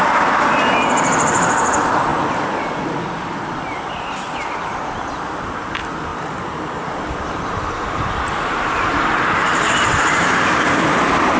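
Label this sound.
vehicle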